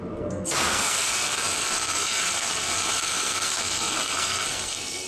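Chopped tomatoes hitting hot oil in a karahi, setting off a sudden loud sizzle about half a second in that slowly eases into a steady frying hiss.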